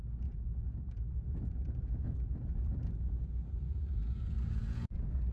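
Road and wind noise of a moving car: a steady low rumble with a hiss that builds near the end, broken by a momentary dropout about five seconds in.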